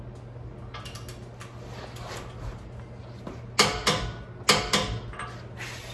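A click-type torque wrench on the truck's front axle nut, with light ratcheting ticks at first and then several sharp metallic clicks about four seconds in, as the nut reaches its 185 ft-lb torque spec.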